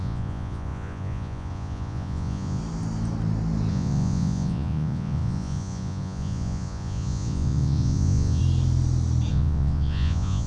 Soundscapes > Urban
AMBPubl-Summer City Park with large fountain and walking path, birdsong distant traffic, Eden Park Wedding Gazebo QCF Cincinnati Ohio Zoom H4n Pro
The Wedding Gazebo in Eden Park, Cincinnati, Ohio. A large fountain and walking trail. Passing traffic, birdsong, wind.
day, fountain, summer, birdsong, park, traffic